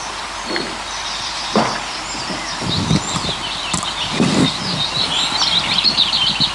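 Outdoor ambience with birds chirping over a steady hiss. The chirping gets busier toward the end, and a few soft low thumps come in the middle.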